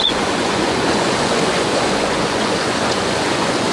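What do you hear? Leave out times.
A small waterfall and rocky stream rushing steadily.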